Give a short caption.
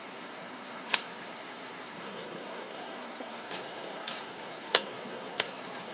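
Seven sharp knocks or chops over a steady hiss.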